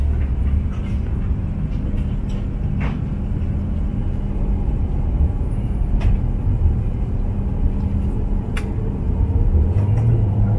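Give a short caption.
Low, steady rumble of an H5 series Shinkansen heard from inside the passenger cabin as the train rolls slowly through a station, with a steady hum and a few faint ticks.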